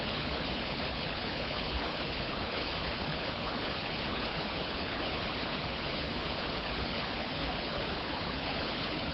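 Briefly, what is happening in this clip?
Ryuzu Falls, a twin-stream mountain cascade, rushing steadily: a loud, unbroken noise of falling and churning water.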